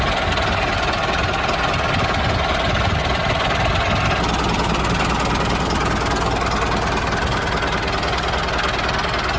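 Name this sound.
tractor engine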